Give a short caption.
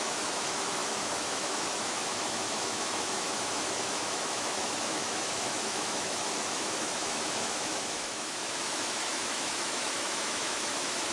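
La Salle Canyon Falls, a waterfall in a sandstone canyon, pouring with a steady, even rush.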